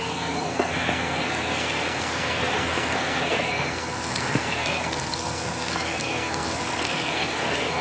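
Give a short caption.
Clicks, knocks and rattling of a vacuum cleaner's clear dust canister being handled and emptied, with debris spilling out.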